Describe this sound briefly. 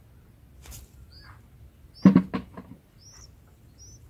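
Bulbuls at the nest chirping.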